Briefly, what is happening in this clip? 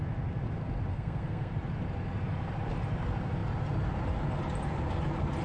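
Inside a semi truck's cab at highway speed: a steady low drone of the diesel engine mixed with tyre and road noise.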